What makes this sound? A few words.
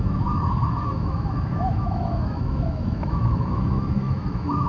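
bird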